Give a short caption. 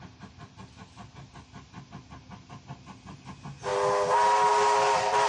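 Steam locomotive 2705 approaching and passing.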